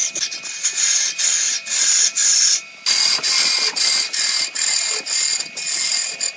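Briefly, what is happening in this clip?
A gouge roughing down a spinning wooden blank on a lathe.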